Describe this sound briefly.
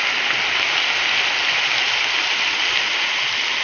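Chicken and vegetables sizzling in a frying pan on a gas hob: a steady, even hiss.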